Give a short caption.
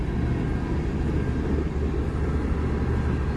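Cars of a mixed freight train (autoracks, refrigerated boxcars, covered hoppers) rolling past on steel wheels: a steady rumble of wheels on rail.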